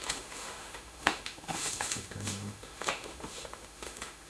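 A folded paper instruction sheet rustling and crinkling as it is handled and folded, with a few sharp clicks. A short low hum comes about two and a half seconds in.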